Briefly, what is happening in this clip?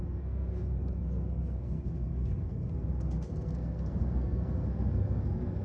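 Route bus engine running and pulling.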